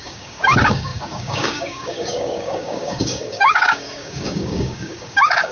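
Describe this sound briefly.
Domestic turkey toms gobbling.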